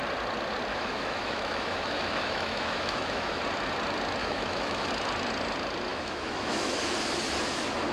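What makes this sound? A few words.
diesel locomotive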